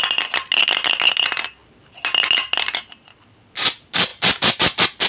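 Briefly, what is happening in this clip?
Hard plastic toys and wrapped candies clattering and clinking as they are handled: two spells of rapid rattling.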